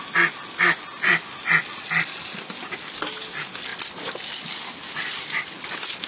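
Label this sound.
dog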